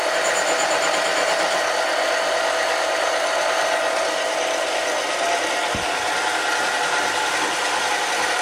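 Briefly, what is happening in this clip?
Benchtop mini lathe switched on with two clicks.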